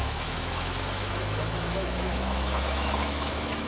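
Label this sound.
vehicle engine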